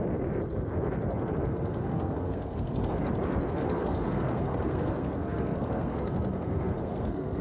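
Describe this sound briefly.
Small tractor engine running, loud and steady throughout.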